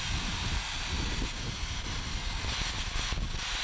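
Electric drill spinning a rotary blaster wheel against a steel keel plate, stripping off mill scale: a loud, continuous whirring rasp.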